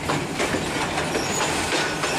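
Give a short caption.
Passenger coaches of the Jaria Local train rolling past close by: a steady loud rumble of the running train with the wheels clattering over the rail joints.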